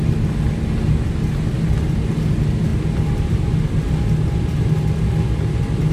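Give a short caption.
Boeing 777 cabin noise through the take-off roll and lift-off: a steady, loud rumble of the jet engines at take-off thrust and the runway.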